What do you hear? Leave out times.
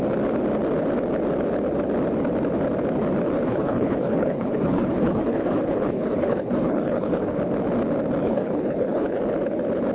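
Vehicle driving on a gravel road: its engine runs with a pitch that rises and falls slowly as speed changes, under heavy wind noise on the microphone and tyre noise on gravel.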